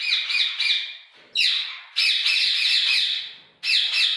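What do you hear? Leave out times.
Green parakeets screeching loudly.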